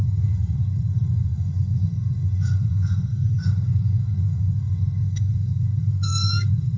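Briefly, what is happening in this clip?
Steady low rumble with scattered bird calls over it.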